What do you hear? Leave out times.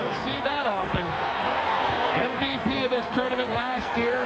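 Arena sound of a live college basketball game on a TV broadcast: a basketball bouncing on the hardwood over a steady wash of crowd voices and shouts.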